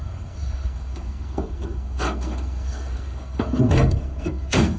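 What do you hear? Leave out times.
Car hood being unlatched and raised: a run of clunks and metallic knocks from the hood pins, latch and hood.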